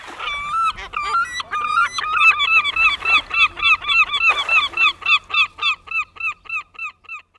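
Birds calling in a long run of short, arched, yelping calls: several overlap at first, then a single regular series of about three or four calls a second fades out near the end.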